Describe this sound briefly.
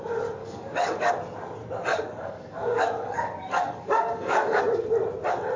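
Dogs in a shelter kennel block barking again and again, sharp barks coming throughout over a steady background of more barking and yipping.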